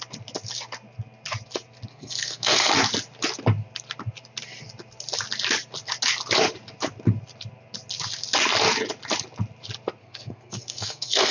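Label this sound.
card pack wrapper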